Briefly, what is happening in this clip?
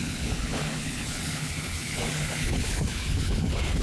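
Silicone roof coating spraying from an airless spray gun, a steady hiss.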